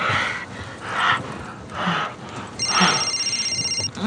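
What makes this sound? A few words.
phone ringtone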